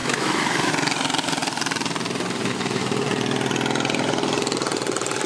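Several racing riding-lawn-mower engines running at speed as the mowers circle a dirt track, one of them passing close.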